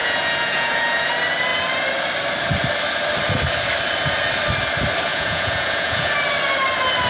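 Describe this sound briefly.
A turned wooden piece spinning on a lathe with a tool or cloth held against it: a steady rubbing hiss with a high squeal that wavers up and down in pitch, and a few light knocks.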